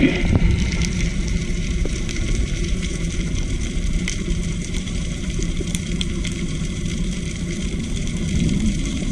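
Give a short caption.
Muffled, steady rumbling underwater noise of water moving past a camera housing as a diver swims, with a few short knocks.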